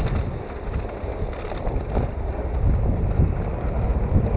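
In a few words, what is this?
bicycle bell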